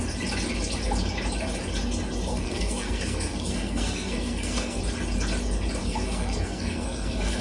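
Steady low background rumble with a faint constant hum and hiss.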